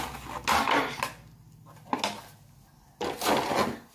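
Clear plastic wrapper crinkling in a few short bouts as it is pulled off a toy egg, loudest about a second in, with a longer rustle near the end.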